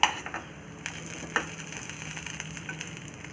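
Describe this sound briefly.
A perforated stainless-steel ladle scrapes and clinks against a stainless-steel kadai as it stirs chana dal, cumin and garlic roasting in a little sesame oil. A low sizzle runs underneath.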